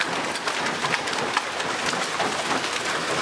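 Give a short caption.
Hail and heavy rain pelting down, a steady dense hiss made of countless small ticks of stones striking the ground.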